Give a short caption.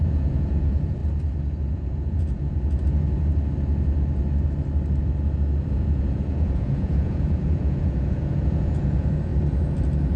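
Inside the cabin of a 2010 Volvo 8500 B12BLE bus at steady motorway speed: a low, steady engine drone from the rear-mounted Volvo D12 straight-six diesel, mixed with tyre and road noise. It stays at an even level throughout, with no gear changes or braking.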